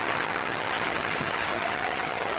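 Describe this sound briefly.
Large audience applauding.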